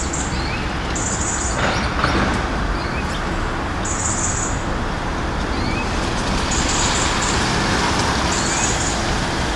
Punto Franco Nuovo, molo VII, Trieste - back side of Trieste Marine Terminal
caged birds, train passing ... heavy traffic soundscape
Trieste, Italy, 9 September 2013, ~15:00